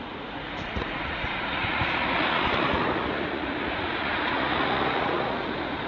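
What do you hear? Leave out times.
Steady rushing street noise outdoors that swells and fades slowly.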